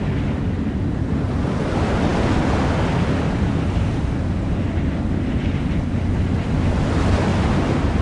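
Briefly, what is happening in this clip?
Wind and sea swell on a ferry's open deck.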